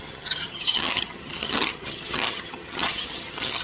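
Crunchy Quest chili lime protein chips being chewed, a soft crunch coming roughly every half second.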